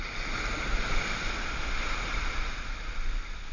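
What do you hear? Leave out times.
Ocean surf washing in around the angler.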